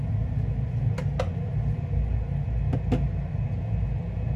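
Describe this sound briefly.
Tomato sauce simmering in a frying pan on a gas stove under a steady low rumble, with a few sharp pops.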